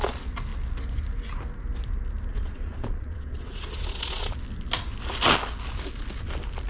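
Clear plastic shrink-wrap being pulled off a small cardboard box, crinkling. It gets louder about halfway through, with one sharper crackle near the end.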